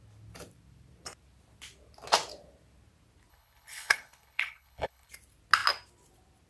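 Slime being squeezed and a plastic apple-shaped slime container being opened, making a series of sharp clicks and pops, the loudest about two and a half, four and five and a half seconds in.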